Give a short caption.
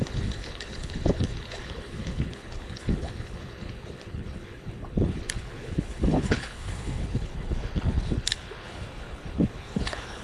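Wind gusts and handling bumps on the microphone.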